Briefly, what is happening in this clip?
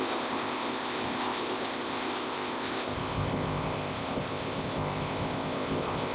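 Steady rush of wind and road noise on the microphone of a moving motorcycle, with no clear engine note.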